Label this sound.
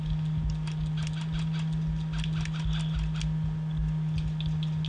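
clicks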